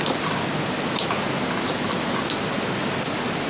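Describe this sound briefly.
A handful of faint computer mouse clicks, about six and spread out, over a near-silent background hiss.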